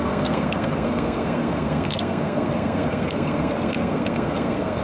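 Cats crunching dry kibble: sharp, irregular crunches over a steady low background rumble.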